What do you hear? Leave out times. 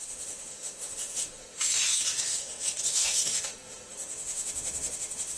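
Dry paintbrush scrubbed through a plastic clementine mesh bag onto canvas drop cloth: two short spells of rapid brushing.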